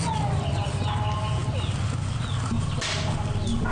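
Birds chirping in short, falling calls over a steady low hum, with a single sharp click about three seconds in and a softer one just before the end.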